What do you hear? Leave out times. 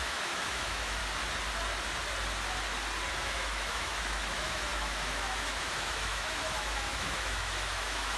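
Heavy rain falling, a steady hiss.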